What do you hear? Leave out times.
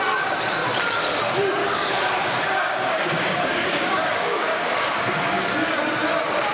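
Basketball game sound in an arena: a ball dribbling on the hardwood court against a steady wash of crowd voices echoing in the hall.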